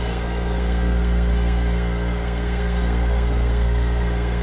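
Small airbrush compressor running with a steady hum, with an even hiss of air from the airbrush.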